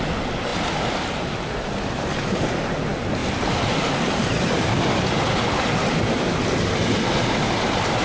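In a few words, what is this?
ocean waves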